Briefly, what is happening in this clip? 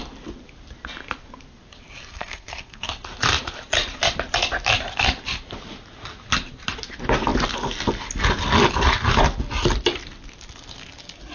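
Knife filleting a northern pike on a plastic cutting board: short, irregular crunching and slicing strokes in clusters as the blade works through the fish.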